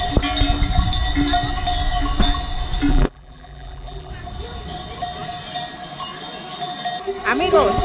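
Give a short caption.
Bells on a grazing flock of sheep clanking and ringing irregularly.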